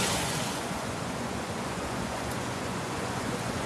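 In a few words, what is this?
river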